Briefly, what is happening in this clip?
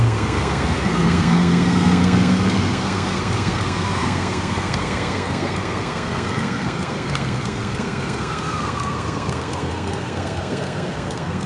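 Traffic on a rain-soaked city street: car engines and tyres hissing on wet pavement over a steady wash of rain. A faint tone slowly rises and falls in the background.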